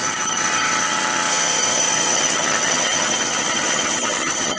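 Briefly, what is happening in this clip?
Wood lathe running while a turning tool cuts the spinning cedar-and-epoxy-resin bowl blank, a steady hiss of cutting over the motor's whine.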